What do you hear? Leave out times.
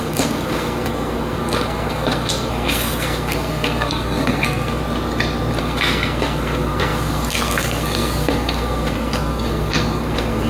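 Close-miked mouth sounds of chewing a mouthful of mussel and rice: soft, scattered wet clicks and smacks.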